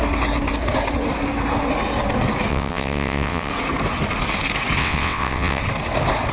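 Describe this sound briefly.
Mountain bike rolling fast over a loose rocky scree trail: tyres crunching over stones and the bike rattling steadily with frequent small knocks, under a low rumble of wind on the microphone.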